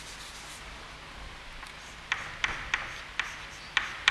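Chalk writing on a chalkboard: quiet at first, then from about halfway a string of short, sharp chalk taps and scrapes as letters are stroked on.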